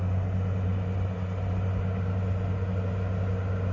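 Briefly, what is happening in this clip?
Heavy diesel engine of a bulldozer running steadily.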